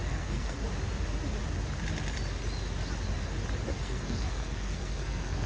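Steady outdoor background noise with a low rumble and a few faint bird chirps.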